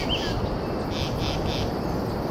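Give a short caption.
Insects chirping in rhythmic groups of fast, high pulses with short gaps between them, over a steady high hum. A bird's short downward chirps come in a few times, against a steady background hiss.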